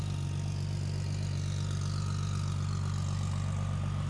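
Turbocharged, heavily modified Toyota Supra's engine running at low speed as the car rolls up close: a steady, low drone.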